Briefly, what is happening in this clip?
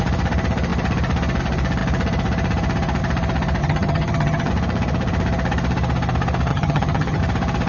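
Fishing boat's engine running steadily with a fast, even knocking beat.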